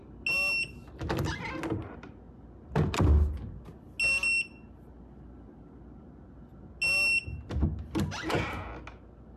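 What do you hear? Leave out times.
Secustone fingerprint keypad door lock beeping.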